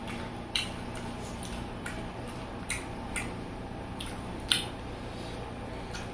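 Close-up eating sounds: short wet clicks and smacks of chewing, coming irregularly about once a second, over a steady background hum.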